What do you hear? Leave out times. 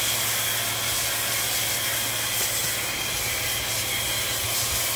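Pressure washer spraying soapy water through a foam lance onto cattle: a steady hiss of spray, with a steady low hum underneath.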